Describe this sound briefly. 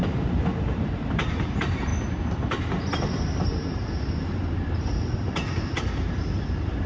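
Amtrak passenger train rolling past: a steady low rumble broken by sharp clicks of wheels over rail joints.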